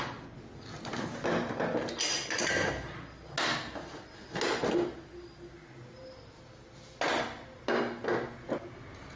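Aluminium pressure cooker lid and pot being handled: a series of sharp metallic knocks and clanks at irregular intervals, some ringing briefly.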